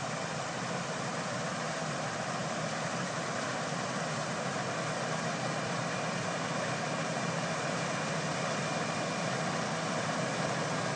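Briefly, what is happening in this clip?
Combine harvester's diesel engine and threshing machinery running steadily while harvesting barley, growing gradually louder as the machine comes closer.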